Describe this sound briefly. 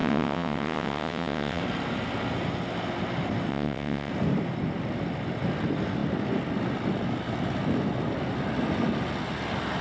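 2006 Montana 4940C tractor's four-cylinder diesel engine running as the tractor drives.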